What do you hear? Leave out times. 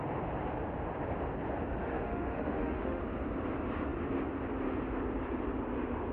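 Boeing 787 Dreamliner's jet engines on final approach.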